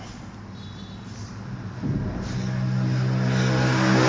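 An engine's steady hum sets in about halfway through and grows louder.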